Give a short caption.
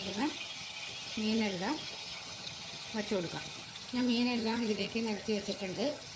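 Steady sizzle of fish and masala frying in a pan.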